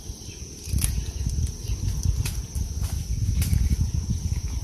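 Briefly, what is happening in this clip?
A steady high insect buzz, with scattered sharp clicks and rustling as branches and bunches of green Burmese grapes are handled and picked.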